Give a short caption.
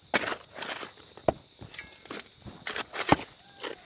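Hand tools striking a rocky hillside.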